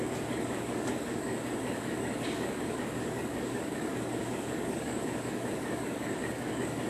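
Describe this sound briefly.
Freight train creeping to a halt, with a steady rumble and low hum that carries on unchanged after the cars stop moving.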